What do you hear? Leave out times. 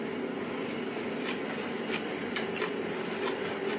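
A steady room hum with a few faint tones in it, typical of an air-conditioning unit. Over it come scattered short clicks and taps from eating noodles with chopsticks out of a takeaway bowl.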